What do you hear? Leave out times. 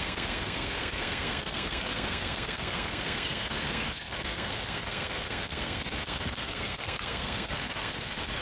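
Steady rain falling on the ground and leaf litter, an even patter throughout, with a few brief high sounds over it.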